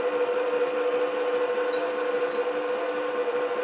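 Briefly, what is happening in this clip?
SC2 mini lathe running with a steady motor whine.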